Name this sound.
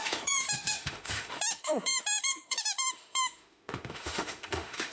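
squeaky toy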